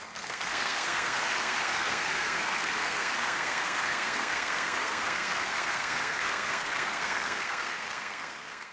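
Audience applauding steadily, thinning over the last second and then cut off abruptly.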